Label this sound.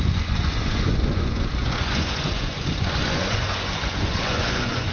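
car engine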